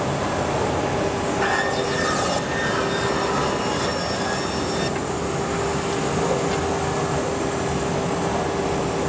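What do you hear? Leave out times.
Chang Feng CNC band saw running and cutting a wooden board, a loud continuous machine noise with a steady whine held throughout.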